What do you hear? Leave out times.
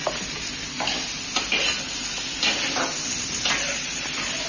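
Diced tempe sizzling steadily as it is stir-fried in a wok.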